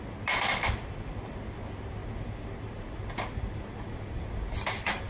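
Short clatter and knocks as cherry tomatoes are tipped from a stainless steel bowl onto a metal baking tray, loudest about half a second in, with single knocks later as tomatoes are set down by hand. A steady low hum runs underneath.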